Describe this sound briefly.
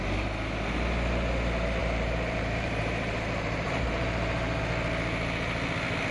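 Sonalika Tiger DI 55 tractor engine running steadily under load while it pulls a PTO-driven rotavator through soil.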